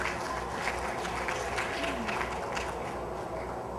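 A seated audience applauding, many hands clapping at once, moderately quiet and thinning a little near the end.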